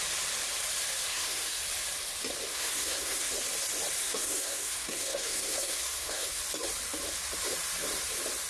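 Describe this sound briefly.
Ground spice paste sizzling steadily in hot oil in a metal wok, the masala base of a curry being fried.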